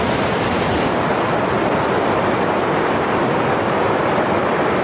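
River rapids: white water rushing and churning over rocks, a steady, even rush of water.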